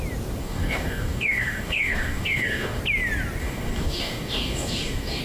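A bird calling: a series of four clear whistled notes, each falling in pitch, about half a second apart, then a quicker run of four higher falling notes. Steady low background noise runs underneath.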